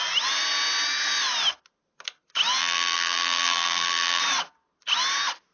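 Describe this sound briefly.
Cordless drill boring holes through wooden support boards.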